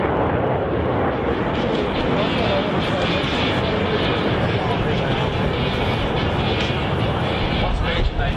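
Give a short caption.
Loud, steady jet noise from a formation of four Boeing F/A-18F Super Hornets flying past, their twin turbofans running.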